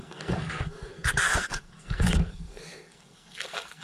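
Water splashing twice in quick succession, about a second and two seconds in, as a hooked fish thrashes in shallow water while it is being unhooked.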